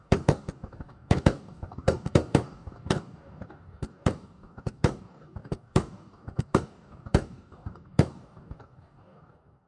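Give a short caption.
RedWire Blue Peony 25-shot, 25 mm fireworks cake firing.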